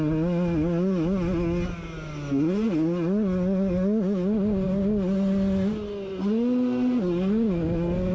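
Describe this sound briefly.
KTM motocross bike's engine under hard throttle, heard from on board, its revs wavering up and down.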